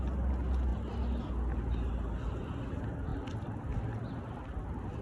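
Outdoor street noise: a low rumble that is loudest at the start and fades over the first second or two, then a steady low background hum with a few faint ticks.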